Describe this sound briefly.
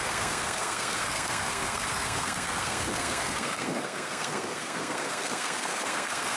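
Steady rush of running water with no distinct calls or knocks.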